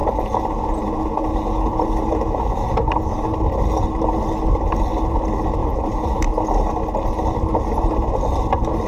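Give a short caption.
Steady, muffled rumble of wind and road noise from a bicycle rolling along a paved street, with a few small clicks and rattles from the bike over bumps.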